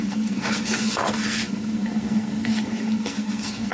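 Glossy pages of a hardcover photo book being turned by hand: a few soft paper rustles and brushes, the loudest about a second in. A faint steady hum runs underneath.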